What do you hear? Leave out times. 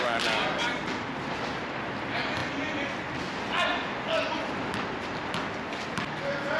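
People talking and calling out over a steady background noise.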